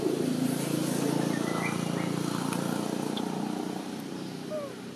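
A low, steady motor-like hum that swells over a couple of seconds and then fades, like an engine passing by, with a few short faint high chirps over it.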